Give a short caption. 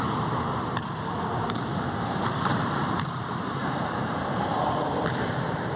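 Basketball bouncing now and then on an indoor court's floor, over a steady background noise.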